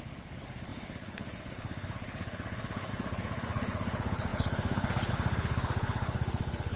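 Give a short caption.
Motor vehicles passing on the road.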